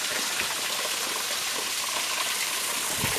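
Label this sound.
waterfall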